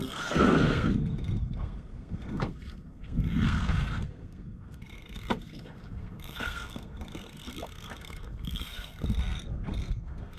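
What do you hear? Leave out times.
Wind buffeting the microphone and water slapping a fishing kayak's hull, with a fishing reel's mechanism whirring and clicking at times as a hooked fish is fought on a bent rod.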